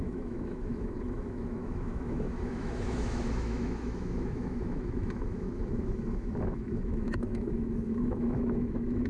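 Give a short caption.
Steady rumble of wind and tyre noise on the microphone of a camera riding on a bicycle moving up a paved road.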